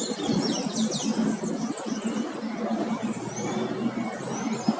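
Birds chirping in short, quick calls that slide up and down, busiest in the first second or so, over a low steady hum.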